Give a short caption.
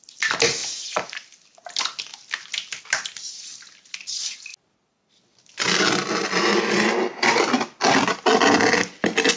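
Glitter slime being squeezed and kneaded by hand: irregular wet squelches and sticky pops.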